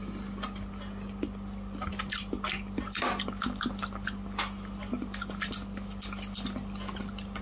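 A person chewing a mouthful of dragon fruit close to the microphone: soft wet smacks and clicks, thickest from about one and a half to four and a half seconds in.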